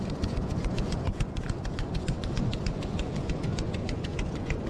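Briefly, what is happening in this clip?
Flour being sifted by hand through a wooden-rimmed sieve, the sieve shaken with a fast, even patter of light taps.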